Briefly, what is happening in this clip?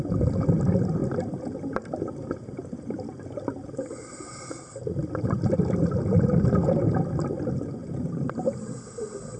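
A scuba diver breathing through a regulator underwater.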